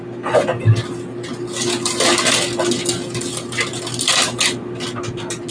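Kitchen handling sounds: scattered clicks, knocks and rustles as utensils and containers are moved about on a worktable, with a cluster of them a little before the middle and the loudest clatter about four seconds in. A faint steady hum runs underneath.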